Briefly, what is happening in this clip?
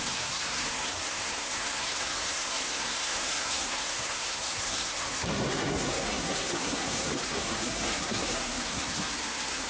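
Steady rain falling.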